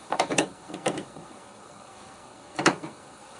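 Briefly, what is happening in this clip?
A series of short, sharp clicks and knocks, about a dozen at irregular spacing, from hands working the controls and door of a Pro Action A105QW washing machine: push buttons, the programme selector dial and the door being handled.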